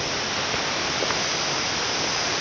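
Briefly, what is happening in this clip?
Steady rushing water, like a forest stream or waterfall, with a constant high hiss on top and a few faint ticks.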